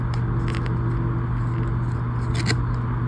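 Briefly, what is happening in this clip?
Trading cards handled in gloved hands: occasional soft scrapes and clicks as cards slide off the stack, over a steady low hum.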